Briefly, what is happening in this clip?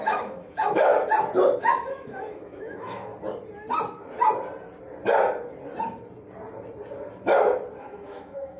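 Shelter dogs barking in a kennel block.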